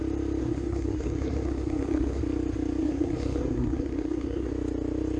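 Kawasaki Bayou ATV's single-cylinder four-stroke engine running at a steady cruising speed while riding, with a brief low rumble about three and a half seconds in.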